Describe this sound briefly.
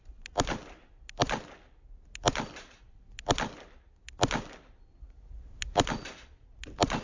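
CZ P-10 F pistol fired at steel, a plate rack, in slow aimed shots.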